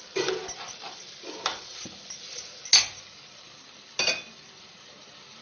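Bowls and utensils handled on a kitchen counter: about five separate clinks and knocks, the sharpest about three seconds in.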